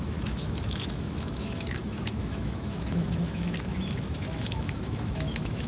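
Cats chewing raw fish, many small, irregular wet clicks and smacks over a steady low background rumble.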